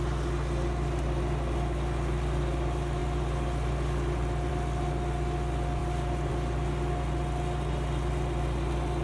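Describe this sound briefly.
Belarus MTZ-82 tractor's diesel engine running steadily at a constant speed, loud and even throughout, with a steady whine on top that drops out and returns a few times.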